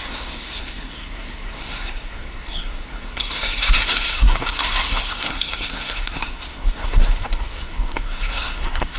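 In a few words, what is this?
fish splashing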